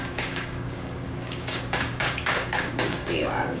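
A tarot deck being shuffled by hand: a quick run of sharp card snaps, about four or five a second, with a short lull about a second in.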